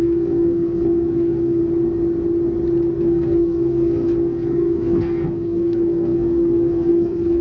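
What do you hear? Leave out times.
Inside the cabin of an Airbus A330-300 taxiing with its GE CF6-80E1 turbofans at idle: a steady droning hum over a low rumble.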